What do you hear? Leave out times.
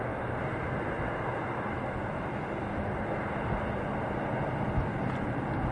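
Empty iron ore train rolling steadily away along the track: a continuous rumble of the ore wagons' wheels on the rails, with a faint drone from its diesel locomotives far ahead.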